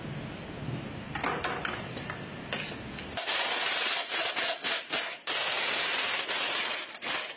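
Pneumatic impact wrench hammering on a suspension bolt in several bursts with short breaks, starting about a third of the way in and stopping near the end. Before it, workshop clatter and clicks.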